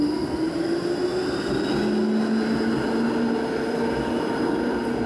Soundscapes > Urban
voice 1 14-11-2025 tram
What: Tram passing by sound Where: in Hervanta, Tampere on a cloudy day Recording device: samsung s24 ultra Purpose: School project
Rattikka, Tram, TramInTampere